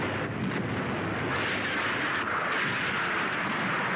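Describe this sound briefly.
Artillery barrage and explosions: a dense, unbroken rumble with no single blast standing out.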